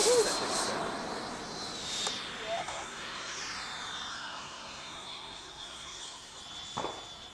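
The 120 mm electric ducted fan of an HSD Jets T-33 model jet, under takeoff power as it lifts off and climbs away. It makes a high whine over a rushing hiss that slowly falls in pitch and fades as the jet pulls away.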